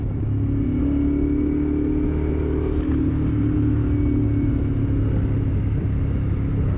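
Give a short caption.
A motor vehicle's engine under way up a winding grade, its pitch rising and falling repeatedly with throttle and gear changes.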